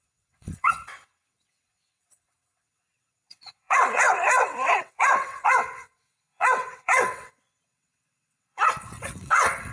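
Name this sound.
dog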